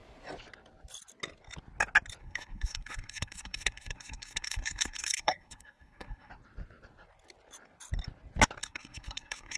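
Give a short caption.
Socket wrench ratchet clicking rapidly in three runs.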